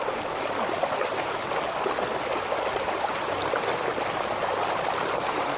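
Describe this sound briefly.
Water running steadily out of a hand-dug irrigation tunnel along a small, shallow channel and into a pond, a continuous babbling flow.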